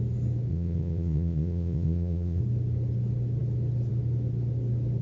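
A steady low hum holds unchanged throughout, with nothing else standing out; the pen strokes are not audible above it.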